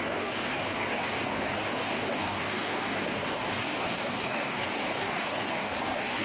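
Steady rushing of a stream's running water, an even hiss with no distinct sounds standing out.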